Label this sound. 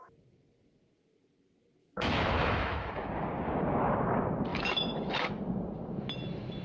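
rifle shot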